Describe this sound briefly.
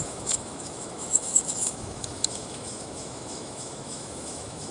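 Light clicks and rustles of hands handling a small copper salt container from a canvas tool roll, its cap being worked open.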